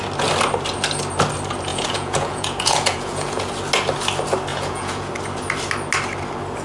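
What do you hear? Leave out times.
Small plastic miniature kitchen toys being handled.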